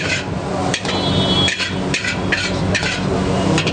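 Steel ladle knocking and scraping against a metal kadai as gravy is ladled out: a string of irregular sharp clanks, about seven in four seconds, over a steady low hum.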